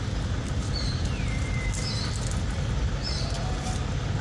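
Outdoor forest ambience: a steady low rumble with four short high chirps spread through it and one falling whistled call about one and a half seconds in.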